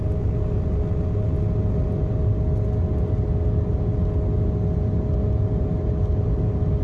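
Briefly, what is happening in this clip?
Cabin sound of an Embraer 175 with its GE CF34 turbofan engines running: a steady whine of held tones over a heavy rumble.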